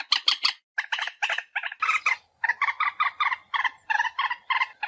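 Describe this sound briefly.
Common moorhen calling over and over: a string of short, quick notes and longer calls.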